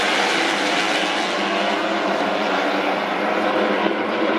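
A pack of MotoGP racing motorcycles, 1000 cc four-cylinder four-strokes, passing through the corners in a long line, their many engines overlapping in one steady, high-pitched mix.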